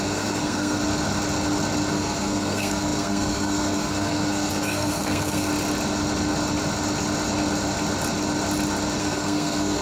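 Emco Unimat 3 lathe, repowered with a bench drill motor, running steadily: an even hum with one constant tone, while a needle file chamfers the end of the spinning brass workpiece. A brief click near the end.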